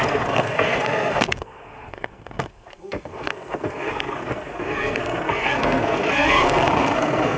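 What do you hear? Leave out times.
Electric motor and gears of a toy RC Corvette whining as it drives across a wooden floor, rising in pitch several times as it speeds up, heard from a camera riding on the car.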